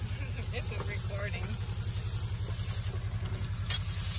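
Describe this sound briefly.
Vehicle engine running steadily while riding, heard from aboard the vehicle.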